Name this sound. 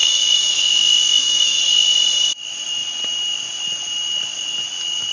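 insects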